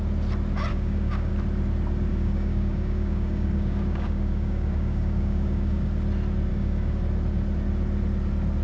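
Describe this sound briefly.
Engine of a rented lifting machine running steadily.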